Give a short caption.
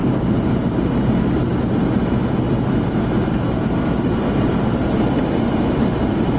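A car's engine and its tyres rolling on a snow-covered road, heard from inside the cabin as a steady low hum and road noise that holds even throughout.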